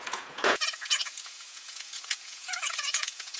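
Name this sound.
computer parts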